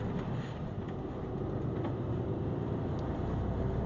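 Mercedes-Benz Actros lorry's diesel engine running steadily, a low rumble heard from inside the cab.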